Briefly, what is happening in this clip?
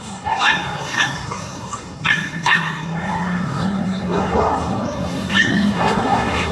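Several crated dogs barking and yipping.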